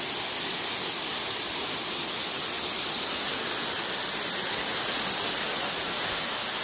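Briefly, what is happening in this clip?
Steady, unbroken rush of water from a mountain waterfall cascading down rock.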